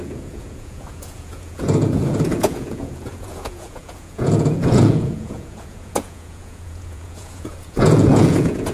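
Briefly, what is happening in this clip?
Oil palm fresh fruit bunches being thrown down one after another.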